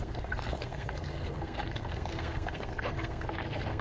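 HHO electrolyzer cells running, gas fizzing and bubbling steadily through the water as a dense crackle, over a faint steady hum.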